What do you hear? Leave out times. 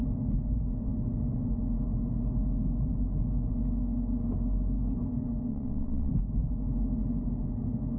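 Steady engine and road rumble inside the cabin of a moving Dacia Duster, with a faint steady hum above it.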